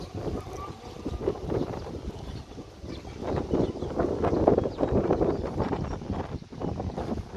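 Wind buffeting the microphone: an uneven low rumble that swells in a gust around the middle.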